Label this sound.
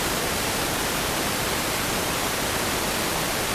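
radio static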